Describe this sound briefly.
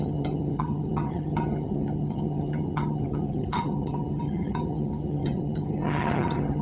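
A silicone spatula scraping yogurt mixture out of a stainless steel bowl into a plastic container: scattered light clicks and taps of the spatula and bowl rim.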